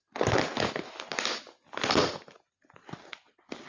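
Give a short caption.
Packaged lawn suit fabric being handled and unfolded.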